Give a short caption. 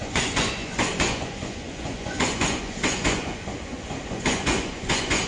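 E257 series electric train passing at speed, its wheels clicking over a rail joint.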